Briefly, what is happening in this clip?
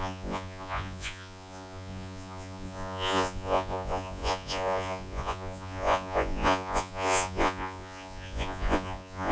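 Close-miked mouth sounds of eating cockle and spicy raw-radish-salad bibimbap and kimchi soft tofu stew: steady chewing with many quick crunches and wet clicks.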